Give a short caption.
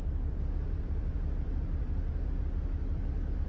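A loud, steady low rumble with a hiss over it, starting abruptly with a brief click.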